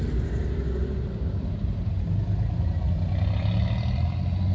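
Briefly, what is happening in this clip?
Classic muscle cars and Harley-Davidson V-twin touring motorcycles driving slowly past one after another, their engines running at low speed and revving as they pull away.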